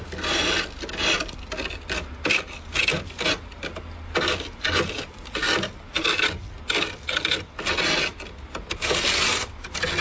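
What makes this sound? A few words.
freezer frost scraping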